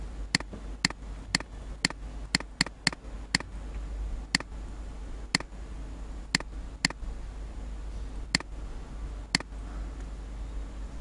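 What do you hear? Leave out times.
Computer mouse button clicking about twenty times.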